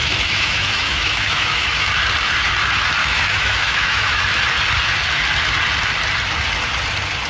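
Steady, hissing rolling noise of a KATO HO-scale freight train, hopper and box wagons running past on the track, easing slightly near the end.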